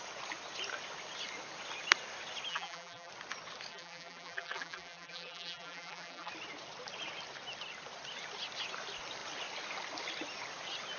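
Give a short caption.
Water trickling and splashing in a small cement garden pond.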